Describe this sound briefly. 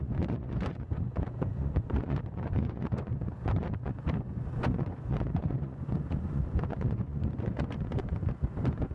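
Wind buffeting the microphone on a Yamaha motorcycle riding steadily at about 55–60 km/h, with the engine's low steady drone underneath.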